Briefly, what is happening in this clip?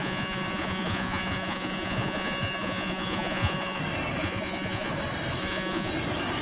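Double-stack intermodal freight cars rolling past: a loud, steady rumble of steel wheels on the rails, with thin, high wheel squeals above it.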